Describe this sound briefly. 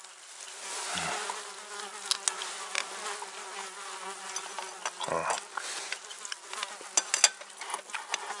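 A fly buzzing around, a steady hum that wavers in pitch, with a few short knocks and clicks from the frying pan being handled.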